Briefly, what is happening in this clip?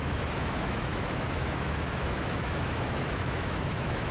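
Steady rushing of a river, with a few sharp pops from a wood bonfire.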